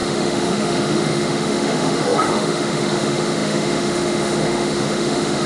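Scania city bus engine idling steadily while the bus stands still, heard as a constant low hum inside the passenger cabin.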